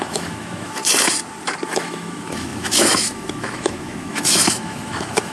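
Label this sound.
catcher's mitt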